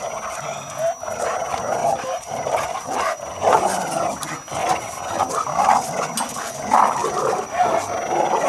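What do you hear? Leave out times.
Dogs growling during a tug-of-war over a plastic traffic cone, in irregular swells that rise and fall throughout.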